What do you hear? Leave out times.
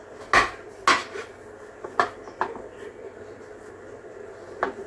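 A big spoon clicking and knocking against a ceramic loaf dish as bread dough is pressed flat inside it.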